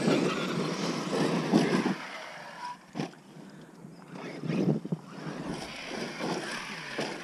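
Large electric RC trucks driving hard on dirt: tyres and motors in uneven surges of noise, with a few sharp knocks about two and a half and four and a half seconds in.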